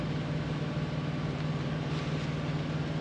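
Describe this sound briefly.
Steady low hum of an idling diesel truck engine.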